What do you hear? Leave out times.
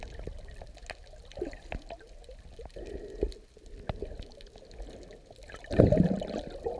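Muffled underwater water noise from a snorkeler swimming with the camera submerged: sloshing and bubbling.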